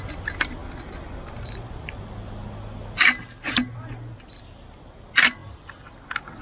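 Three sharp clicks, about 3, 3.5 and 5.2 seconds in, the last the loudest, with a few fainter ticks and a faint low hum that dies away partway through.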